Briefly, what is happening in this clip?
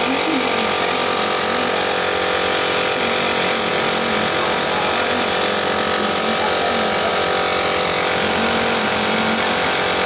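Small air compressor running steadily with a motor hum of several steady tones, under the high hiss of an airbrush spraying paint. The hiss stops for a moment several times as the trigger is let off.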